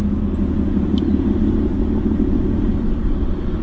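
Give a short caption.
Steady low rumble of the cargo ship's diesel machinery running as it comes in to berth, swelling a little a few times.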